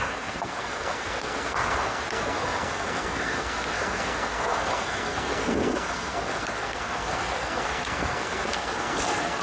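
Steady rain falling, an even hiss throughout, with a brief falling vocal sound at the very start and a few light clicks, one sharper near the end.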